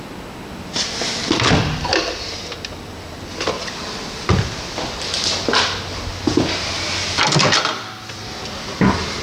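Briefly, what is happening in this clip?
Clicks and knocks of kitchen appliance and cupboard doors being handled, including a microwave door being opened.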